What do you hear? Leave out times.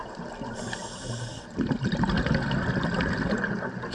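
Scuba diver breathing through a regulator underwater: spells of hissing inhalation alternate with rushing, bubbling exhalations, three of them much louder than the rest.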